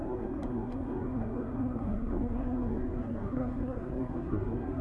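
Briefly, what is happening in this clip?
Boeing 777 jet engines running as the airliner rolls along the runway: a steady rumble with a humming tone that rises slowly.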